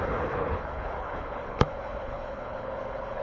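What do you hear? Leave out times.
Honda Africa Twin motorcycle running at a steady cruise, heard as a steady engine hum over wind and road noise.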